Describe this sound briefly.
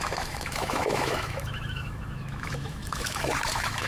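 Water splashing in irregular bursts as a hooked smallmouth bass fights at the surface while being reeled in.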